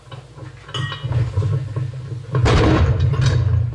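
Steel engine stand being handled: metal scraping and knocking, loudest in a scrape or thump about two and a half seconds in.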